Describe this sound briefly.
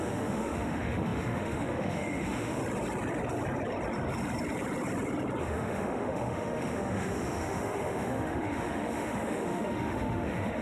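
Erickson S-64 Skycrane heavy-lift helicopter hovering with a sling load, its twin turbine engines and main rotor making a loud, steady noise.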